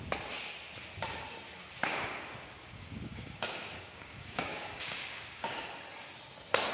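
Badminton racket strings hitting a shuttlecock during a rally: a string of sharp pops about a second apart, the loudest one near the end.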